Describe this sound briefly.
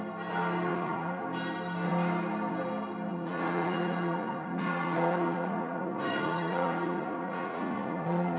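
Peal of the four bronze church bells cast by Rüetschi of Aarau in 1904, tuned F, A, c, f as an F-major chord, the largest about 8,100 kg. Their strokes overlap in dense, continuous ringing with a deep hum underneath.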